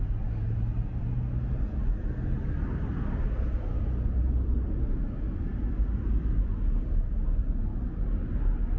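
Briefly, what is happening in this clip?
Steady rumble of city road traffic, with no distinct event standing out.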